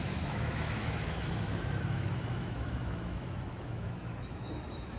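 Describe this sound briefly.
Busy city-street road traffic: a steady low rumble of engines and tyres.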